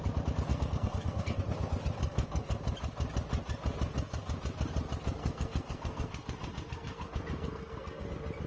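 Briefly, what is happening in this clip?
Motorbike engine running along with the single-cylinder diesel of a sand-loaded công nông three-wheeled farm truck chugging in a fast, even beat.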